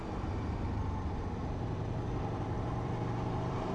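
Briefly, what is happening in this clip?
Aprilia Tuono V4 1100 Factory's V4 engine pulling hard under acceleration.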